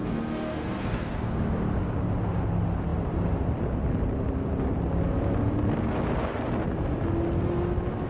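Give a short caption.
Race car engine under hard acceleration, heard from its own bonnet. The engine note climbs repeatedly and falls back at gear changes and for corners, with wind rushing over the microphone throughout.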